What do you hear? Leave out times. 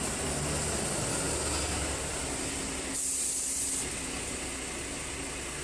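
A city bus runs past close by with a low engine rumble that swells and fades.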